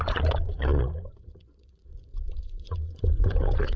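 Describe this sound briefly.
Sea water lapping and sloshing irregularly at the surface, over a low rumble.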